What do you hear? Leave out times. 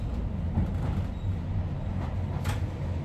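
Interior sound of a Tyne and Wear Metrocar running on the rails: a low steady rumble, with a few sharp clicks from the running gear.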